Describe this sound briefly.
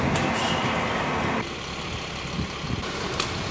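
Mobile crane's diesel engine running steadily while hoisting the spreader bar and slings.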